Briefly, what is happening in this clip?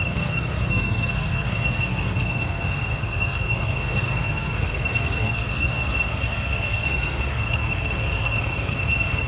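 Steady, unbroken high-pitched drone of forest insects.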